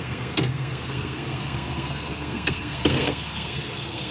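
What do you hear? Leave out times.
Caterpillar 320D2 tracked excavator's diesel engine running steadily.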